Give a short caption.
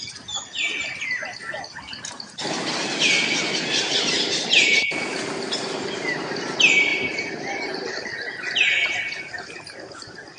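An animal calling over and over.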